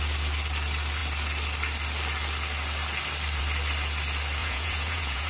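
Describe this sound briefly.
Stuffed squid frying in hot oil in a pan, a steady sizzle.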